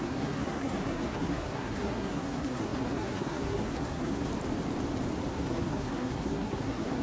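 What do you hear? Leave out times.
Steady, unchanging hiss like rain or storm ambience, fullest in the low-middle range, with faint scattered ticks.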